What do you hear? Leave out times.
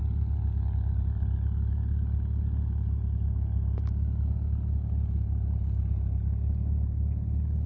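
Loud, steady drone of a light aircraft's engine and propeller running, heard inside the cockpit of a 1967 Citabria 7GCAA.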